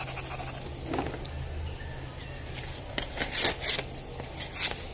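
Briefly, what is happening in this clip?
Colored pencil scratching on paper while shading in small strokes, faint and steady, with a few light taps.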